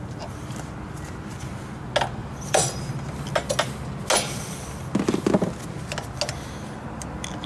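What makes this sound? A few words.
dumpster rummaging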